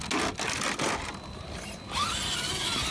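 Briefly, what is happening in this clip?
Axial SCX10 II Deadbolt RC rock crawler climbing rock, its electric motor and gears whining and changing pitch with the throttle, and its tyres scrabbling on the stone.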